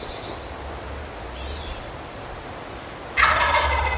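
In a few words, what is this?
wild turkey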